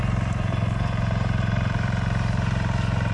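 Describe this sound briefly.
Engine of a walk-behind tiller (patpat) running steadily while it tills soil.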